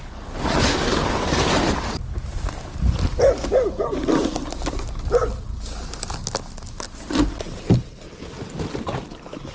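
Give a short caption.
Footsteps and rustling through dry brush and leaf litter, with many sharp snaps and crackles.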